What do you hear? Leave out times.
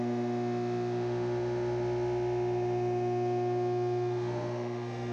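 Steady electrical hum of medium-voltage substation power equipment: a low drone with several steady higher tones above it that swell and fade slightly.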